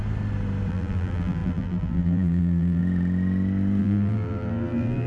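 Sportbike engine under way, holding a steady pitch for about two seconds and then revving up gradually as the bike accelerates.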